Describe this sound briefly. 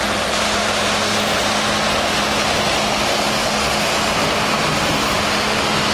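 Heavy diesel snow-removal machinery working a street: a wheel loader and a skid-steer loader running steadily at close range.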